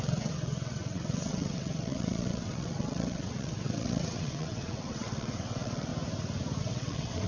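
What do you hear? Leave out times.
A steady low motor hum, like a running engine, over constant outdoor background noise.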